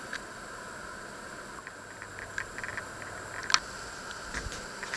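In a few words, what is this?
handling noise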